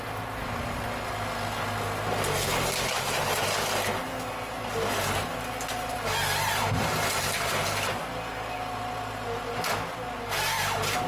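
Wheeled forestry harvester's diesel engine running steadily with a whine from its hydraulics. Its crane-mounted harvester head works a tree in loud, noisy spells of cutting and feeding: one about two and a half seconds in, one around six to eight seconds, and a sharp crack followed by another spell near the end.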